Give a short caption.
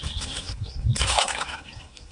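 Plastic bag rustling with a caught fish in it.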